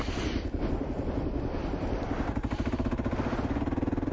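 Kawasaki KLR650's single-cylinder four-stroke engine running under throttle as the bike slithers through deep mud ruts, the rear tyre slipping for grip. The engine note comes through steadier and clearer in the last couple of seconds as the bike gets going; the rider puts the poor grip down to tyres not aggressive enough or worn down too much for this.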